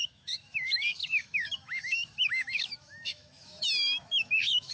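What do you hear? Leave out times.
Oriental magpie-robin (kacer) singing without pause: a rapid run of varied whistles, glides and chirps.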